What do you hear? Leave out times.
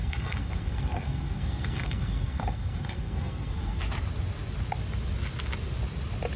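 Dog eating dry kibble from a plastic bowl.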